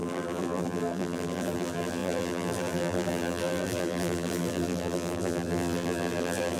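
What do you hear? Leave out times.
A two-section 2TE116 diesel freight locomotive approaches with its diesel engines running and grows louder as it draws near.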